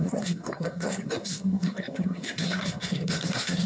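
Pen writing on notebook paper: a run of short, scratchy strokes as words are written in ink, over a steady low hum.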